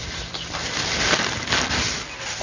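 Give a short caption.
Plastic shopping bag crinkling and rustling close to the microphone, on and off.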